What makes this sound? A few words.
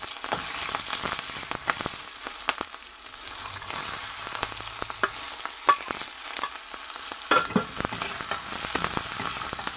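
frying oil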